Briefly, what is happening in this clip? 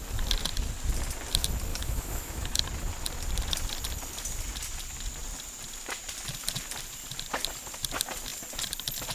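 Mountain bike descending a dirt forest trail at speed: wind buffeting the helmet-mounted microphone and tyres rumbling over the ground, with scattered clicks and rattles from the bike over roots and rocks.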